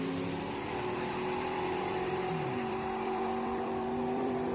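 A twin-turbo Corvette drag car running at full throttle down the strip, pulling away. Its engine note drops once, about two and a half seconds in, as the two-speed Powerglide shifts into second gear.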